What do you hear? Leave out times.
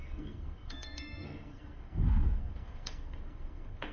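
Handling of a crocheted pouch with metal fittings.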